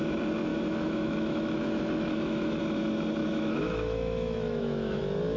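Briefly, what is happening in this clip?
2015 Yamaha R1's crossplane inline-four engine, heard onboard.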